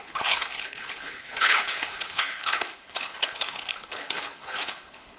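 Baking parchment being cut with scissors and handled, a run of crisp snips, crinkles and rustles.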